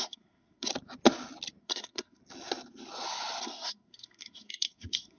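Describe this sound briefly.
Hands handling a gold briefcase-style trading-card box: sharp clicks and knocks, with two stretches of steady scraping.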